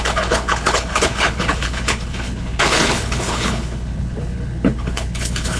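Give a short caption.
Foil-wrapped trading-card boxes being handled: irregular crinkling of the foil wrap with light clicks and knocks, over a steady low hum.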